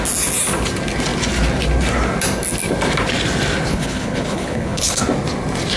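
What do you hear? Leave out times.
Plastic cable ties being pulled tight, in a few short bursts of ratcheting clicks, with rustling from gloved hands handling the ties.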